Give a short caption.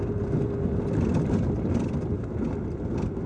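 Car driving slowly over a rough gravel dirt track: the engine runs steadily while the tyres crunch over stones, with frequent knocks and rattles from the bumps.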